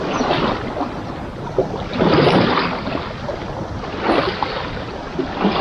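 Small waves lapping and washing, faint, swelling four times, with the loudest swell about halfway through.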